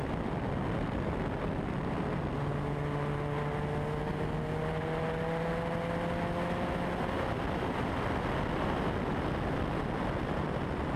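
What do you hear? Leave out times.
Vehicle engine running under way.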